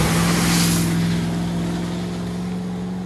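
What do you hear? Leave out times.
Vehicles driving through a flooded ford, with water rushing and spraying off the wheels.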